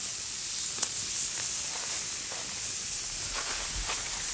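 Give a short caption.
Steak sizzling on an iron grill grate over a wood campfire, a steady hissing with scattered pops from the fire.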